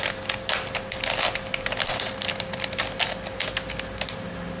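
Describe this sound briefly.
Plastic mirror-block cube (irregular 3x3x3 Rubik's-type puzzle) being turned by hand during a solve: quick, irregular clicks and clacks of its layers turning and snapping into place, in flurries with short pauses between them.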